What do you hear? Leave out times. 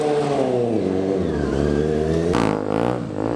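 KTM stunt motorcycle's single-cylinder engine revving up and down repeatedly, its pitch rising and falling in several swells.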